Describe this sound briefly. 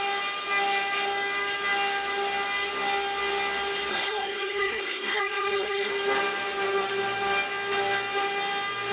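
Log-rounding machine planing a spinning log: the cutter head runs with a steady high whine over a hiss of wood chips.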